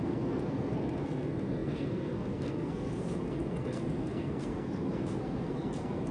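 Spinning reel being cranked steadily to retrieve a lure, heard as a dense, steady low rumble with a few faint high ticks.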